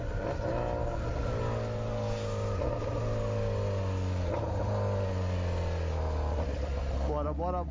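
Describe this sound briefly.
A BMW S1000RR's inline-four with an aftermarket exhaust, very loud, accelerating hard: the revs climb and drop back at each upshift.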